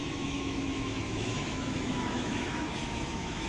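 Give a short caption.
An ATR twin-turboprop airliner flying low on approach to land: a steady engine and propeller drone with a faint hum that slides slowly lower in pitch as it goes by.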